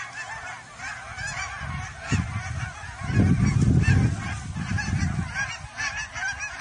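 A large flock of geese flying overhead, many birds honking at once in a continuous overlapping chorus. A low rumble comes over it from about two to five seconds in, and is loudest near the middle.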